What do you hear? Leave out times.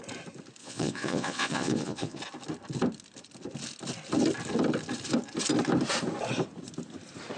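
Irregular rustling, scraping and clicking of hands working in a cramped space, turning the nut on a shower drain fitting to tighten it.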